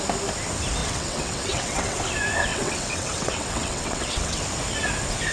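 Footsteps on a rough cobblestone path, a few sharp steps scattered through, over birds chirping now and then and a steady high insect drone.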